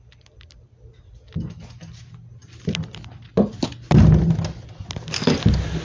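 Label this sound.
phone handling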